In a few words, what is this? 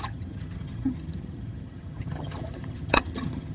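glassware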